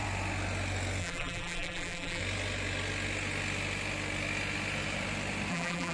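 Farmtrac 60 tractor's diesel engine running steadily under load while driving a 7-foot rotavator, its blades churning through the soil.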